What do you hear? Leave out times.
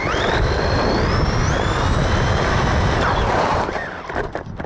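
Team Associated RC10B4.2 electric RC buggy driven hard on asphalt, heard on board: the motor's whine climbs with each burst of throttle and falls away, over a steady rumble of tyres and chassis on the road surface. There are several brief lulls where the buggy slows.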